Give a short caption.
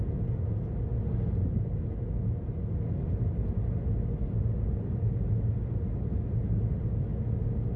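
Car driving along a road, heard from inside the cabin: a steady low rumble of road and running noise.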